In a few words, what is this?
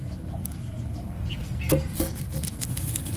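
angle grinder parts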